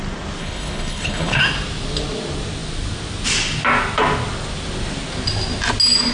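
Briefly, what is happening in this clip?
Rubber scooter drive belts and a spray can being handled on a workbench: a few scattered knocks and rattles over a low steady hum.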